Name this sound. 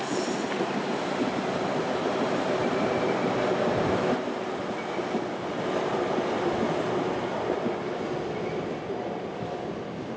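subway train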